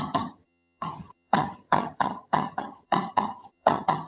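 Stylus tip knocking against the glass of an interactive display screen as words are handwritten on it: about ten sharp, irregular taps, each dying away quickly.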